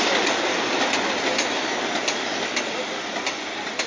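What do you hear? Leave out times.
Steam train passing.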